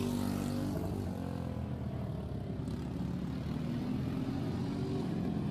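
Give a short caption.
A pack of quarter midget race cars' small single-cylinder Briggs & Stratton Animal engines running around a dirt oval, their pitch rising and falling as cars pass close by.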